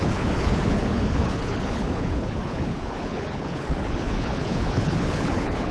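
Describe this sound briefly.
Whitewater rapids of a fast glacial river rushing and splashing close around a canoe hull as it runs the rapids, a loud, steady roar.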